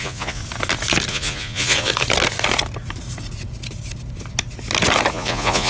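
Sheets of writing paper rustling and crinkling as a folded letter is unfolded by hand, with a denser burst of crinkling about four and a half seconds in.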